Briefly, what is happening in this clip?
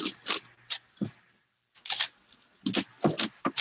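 Megaminx puzzle being turned quickly by hand: plastic layers clicking and clacking in short, irregular bursts with brief silent gaps between them.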